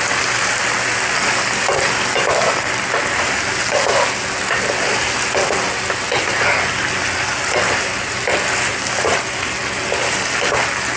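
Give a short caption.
Shrimp sizzling in a frying pan as the sauce reduces.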